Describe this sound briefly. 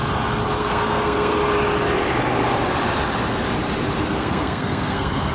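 Shantui SD16 crawler bulldozer running steadily as it works.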